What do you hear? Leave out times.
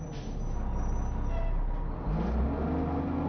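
1996 Orion V transit bus engine running.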